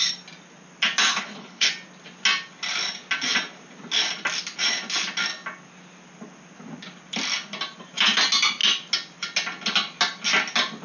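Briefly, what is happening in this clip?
Ratchet wrench clicking in quick runs as it drives an Allen-head bolt through a 6 mm hex bit into the plow mount. The first runs are short with pauses between them.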